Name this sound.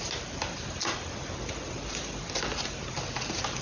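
adhesive foam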